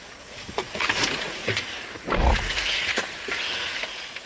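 A person getting into a car's driver seat: a few clicks and rustles, then the car door shutting with a heavy thud about two and a half seconds in, followed by clothing and seat rustling as she settles.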